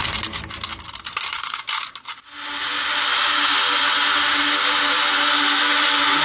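A quick, irregular run of small sharp clicks and ticks lasting about two and a half seconds, then a soft steady drone with a few held tones.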